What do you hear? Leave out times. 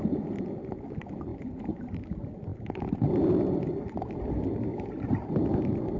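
Muffled water noise heard through a camera held underwater while snorkeling: irregular sloshing and gurgling, with scattered knocks.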